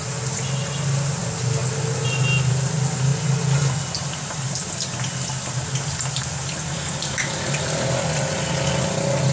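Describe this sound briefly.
Aloo pakoras (batter-coated potato slices) deep-frying in hot ghee in a pan: a steady sizzle with scattered pops and crackles, over a steady low hum.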